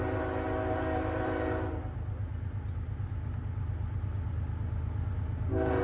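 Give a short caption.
A CSX ST70AH-T4 freight locomotive approaches and passes, its horn sounding the long-long-short-long grade-crossing signal over the diesel's low rumble.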